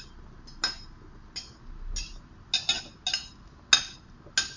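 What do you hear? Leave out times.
Kitchenware clinking off to the side of a frying pan.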